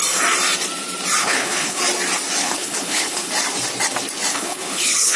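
A steel spatula scrapes and stirs a spice paste frying in oil in a heavy iron kadhai, with a sizzling hiss under uneven scraping strokes as the masala is roasted.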